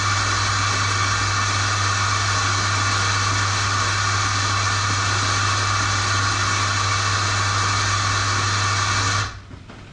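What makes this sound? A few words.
kitchen appliance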